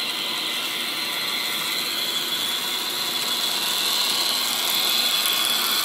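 Märklin model train locomotive running along the layout track, a steady mechanical running noise that grows gradually louder.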